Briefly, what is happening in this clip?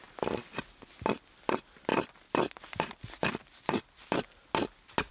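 Axe chopping into dry cedar, hewing the sides of a split board flat to make a bow-drill hearth board.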